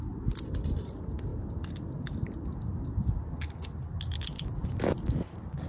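Small metal hardware clicking and clinking as the handguard's mounting bolts, washers and nuts are handled and undone with a small wrench, with one sharper clink about five seconds in, over a low steady rumble.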